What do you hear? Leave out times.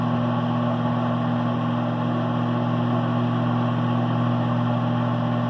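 Microwave oven running, giving a steady low electrical hum.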